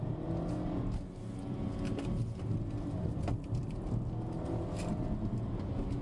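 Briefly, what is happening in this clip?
BMW F30 330i's turbocharged four-cylinder engine and tyre noise heard inside the cabin while driving, with a steady low hum and the engine's pitch rising and falling several times as it accelerates and eases off.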